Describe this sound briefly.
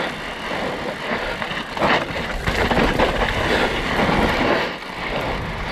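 Downhill mountain bike descending a rough, rocky dirt trail.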